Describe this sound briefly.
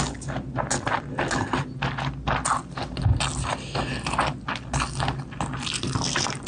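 Close-miked eating by hand: chewing with dense, irregular mouth clicks and smacks, along with fingers squishing through biryani rice and curry.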